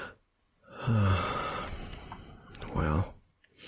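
A man's soft sigh close to the microphone about a second in: a low voiced start trailing off into a long breathy exhale, then a shorter voiced breath near the three-second mark.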